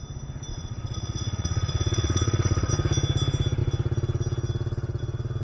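A motorcycle engine running as it passes, a low, fast-pulsing note that grows louder about one and a half seconds in and then eases off a little.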